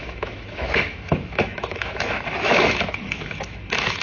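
A cardboard Labubu blind box being opened and the foil bag inside pulled out and handled: scattered clicks, scrapes and crinkling of card and foil, loudest about two and a half seconds in.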